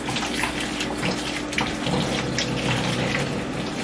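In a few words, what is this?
stirring spoon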